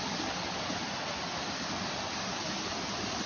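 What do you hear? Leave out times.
Small waterfall: a thin curtain of water falling over a rock face and splashing into a pool, a steady rushing splash.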